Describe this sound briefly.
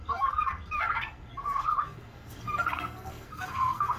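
Domestic turkeys gobbling over and over, one rattling call after another with barely a pause.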